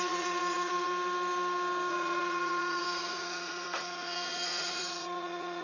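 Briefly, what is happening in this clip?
Woodworking jointer running with a steady hum, its cutter head planing the faces of a glued-up segmented wooden cylinder fed across the table.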